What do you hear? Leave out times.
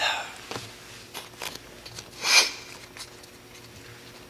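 A man pausing to compose himself as he chokes up.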